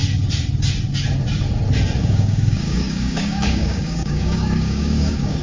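Street sound of a vehicle engine running low and steady, with faint voices in the background and a series of short sharp ticks in the first two seconds; it cuts off just before the end.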